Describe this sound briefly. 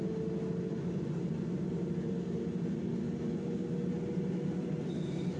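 Inside a moving ER9M electric multiple unit: the steady rumble of the running train, with a whine that rises slowly in pitch as the train picks up speed.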